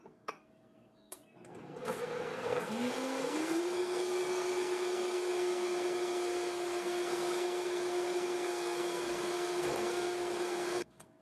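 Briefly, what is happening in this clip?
A Vitamix 5200 blender: a few knocks and clicks first.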